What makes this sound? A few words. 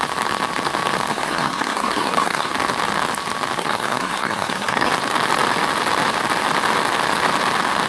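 rain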